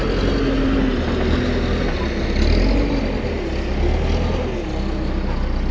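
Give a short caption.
Backhoe loader's diesel engine running as the machine drives off along the trench, its pitch rising and falling with the throttle.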